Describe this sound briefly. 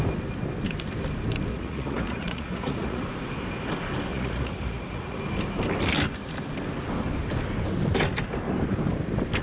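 Riding noise picked up by a camera mounted on a moving bicycle: steady low rumble of wind and tyres on an asphalt cycle path.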